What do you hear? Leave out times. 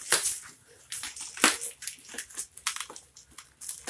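Cardboard shipping box being pulled open by hand, its flaps and packing tape giving irregular crackles, scrapes and rustles.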